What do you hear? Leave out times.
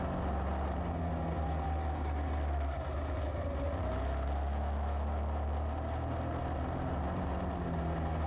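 Dirt-track race car engine at speed, heard from on board.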